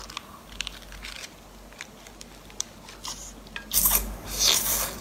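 Close-up mouth sounds of a person biting and chewing food: faint wet clicks at first, then louder crunching bites about three and a half seconds in.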